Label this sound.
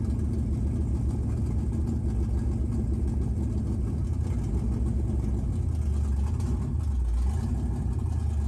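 race car engine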